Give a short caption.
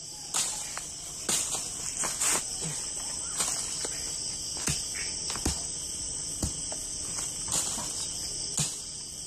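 Steady high chirring of crickets and other night insects.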